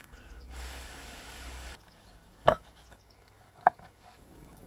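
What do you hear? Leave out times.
A string of short close-up handling and cooking noises: clicks, knocks and rustles.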